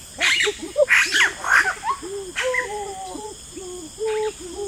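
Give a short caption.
People making wordless, animal-like vocal sounds.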